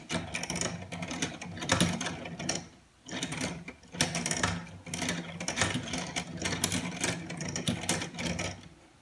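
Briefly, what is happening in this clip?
Hand-cranked LEGO automaton mechanism: plastic gears, cams and axles clattering in rapid clicks as the crank is turned.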